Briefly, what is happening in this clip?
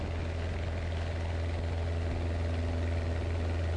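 A Cessna 150's four-cylinder Continental O-200 engine and propeller running steadily at full takeoff power through the takeoff roll and liftoff, heard from outside the cabin under the wing.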